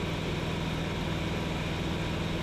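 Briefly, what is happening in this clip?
A high-wing light aircraft's engine and propeller droning steadily in flight, heard from inside the cabin.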